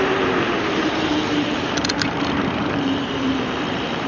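Electric bike with a CYC X1 Stealth mid-drive kit riding fast on a city street: a steady rush of wind and road noise, with a whine that falls in pitch over the first three seconds as the bike slows. There are a few quick clicks about two seconds in.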